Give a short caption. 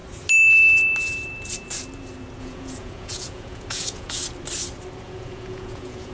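Plastic bench scraper scraping and gathering crumbly shortbread dough on a stone countertop: a series of short, dry scrapes.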